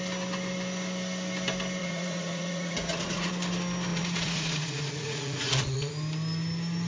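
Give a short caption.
Electric juicer's motor running steadily.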